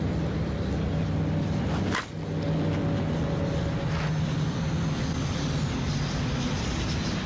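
A steady low engine hum runs loudly throughout. About one and a half seconds in, a sharp crack of a softball bat striking a pitched ball cuts through it.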